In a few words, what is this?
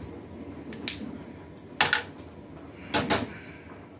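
side cutters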